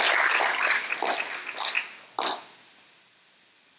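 Audience applause in a lecture hall, dense at first and thinning out over about two seconds, ending in a few last scattered claps.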